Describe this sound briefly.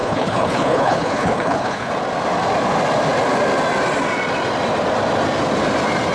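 Freight cars of a CSX manifest train rolling past at steady speed: continuous rumble and clatter of wheels on the rails, with faint high squeals from the wheels now and then.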